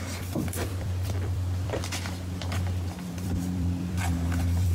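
Trading cards being handled and set down on a pile, giving a few faint light clicks and rustles over a steady low hum.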